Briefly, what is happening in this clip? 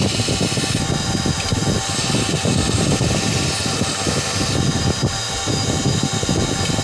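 Belt grinder running with a Damascus sanmai VG10 steel razor blank pressed against the abrasive belt: a loud, steady grinding hiss over the motor's hum.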